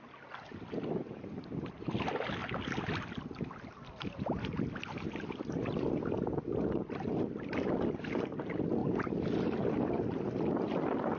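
Wind buffeting the microphone over water splashing and lapping against a kayak as it is paddled, growing louder about one and a half seconds in.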